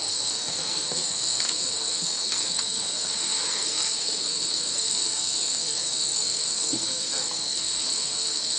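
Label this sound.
insects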